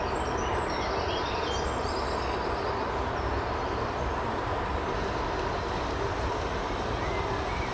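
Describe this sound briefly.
Three-car Class 108 diesel multiple unit's engines running steadily as it approaches: a low drone with a held hum. Songbirds chirp and trill over it through roughly the first two-thirds.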